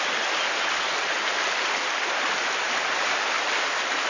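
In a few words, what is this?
stream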